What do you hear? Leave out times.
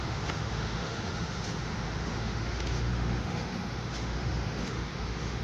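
Low rumble of road vehicles crossing the overbridge, with a few faint clicks.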